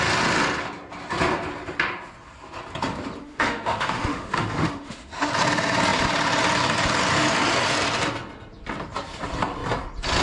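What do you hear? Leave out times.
Cordless power shear cutting through a ribbed steel roofing panel. It runs with a rapid buzz in three long spells, with shorter stop-start bursts between them as the cut goes on.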